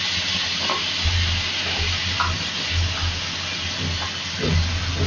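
Cut eggplant and potato pieces sizzling in hot oil in a kadhai, a steady hiss with a low hum underneath.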